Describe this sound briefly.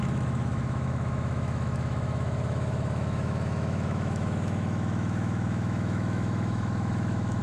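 Chopper motorcycle engine running at a cruise while the bike is ridden, heard from the handlebars. It holds a steady low note that drifts up and down a little with the throttle.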